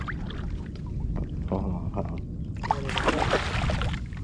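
Shallow saltwater sloshing and splashing around a wading angler and a landing net holding a freshly caught redfish. It is low and rumbling at first, then louder and hissier from about three seconds in.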